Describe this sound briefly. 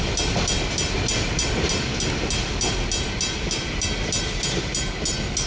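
A freight train rolling by.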